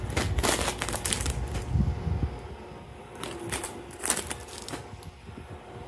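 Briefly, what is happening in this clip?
A shiny potato chip bag crinkling and crackling in irregular bursts as it is handled and waved about, with a few dull bumps of the phone being moved.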